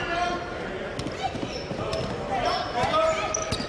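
A basketball being dribbled on a hardwood court, irregular bounces, with players' voices calling out on the court under a low arena hum.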